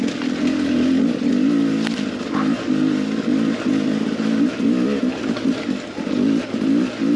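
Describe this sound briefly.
Beta 300 RR two-stroke single-cylinder enduro motorcycle engine running hard with the throttle constantly opening and closing, with a short drop in engine sound late on.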